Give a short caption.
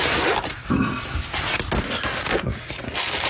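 Rustling and handling noise from a diamond-painting canvas with its plastic cover as it is turned over and smoothed by hand, with a few soft knocks.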